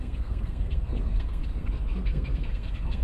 羅東林業文化園區, Luodong Township - birdsong
in the Park, Tourist, The sound of birdsong, Trains traveling through
28 July 2014, ~11:00